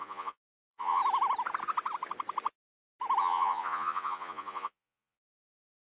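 An animal call, a warbling note that breaks into a rapid trill, played three times in a row as the same short clip, then stops.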